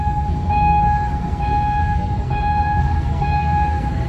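Railway level-crossing warning bell dinging steadily, about one ding a second, signalling that a train is approaching with the barriers down. A low rumble of road traffic lies underneath.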